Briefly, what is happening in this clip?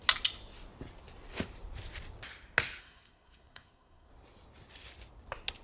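Scattered sharp snaps and knocks, about a dozen, irregularly spaced.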